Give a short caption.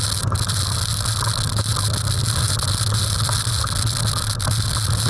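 Mountain bike riding fast over a dirt singletrack, heard through a bike-mounted camera: a steady low rumble of wind and vibration on the microphone, with scattered clicks and rattles from the bike over the trail.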